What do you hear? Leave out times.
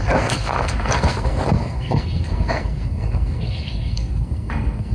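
Irregular footsteps with scattered light clicks over a low outdoor rumble.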